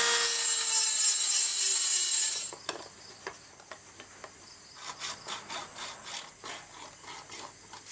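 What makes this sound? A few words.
power tools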